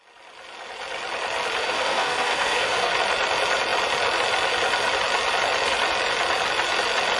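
A steady rushing noise fades in over about two seconds, holds at an even level and cuts off abruptly near the end.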